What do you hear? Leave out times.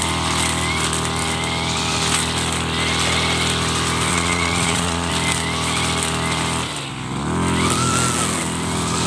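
Mitsubishi TB43 backpack brush cutter's two-stroke engine running at cutting speed, easing off briefly several times and picking up again. An odd noise comes from the gear box at the cutting head, which the owner puts down to too little grease there.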